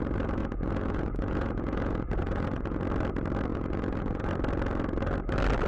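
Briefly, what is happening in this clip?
Tractor engine running loud and steady as it drives, pushing snow with a side-mounted wing plow.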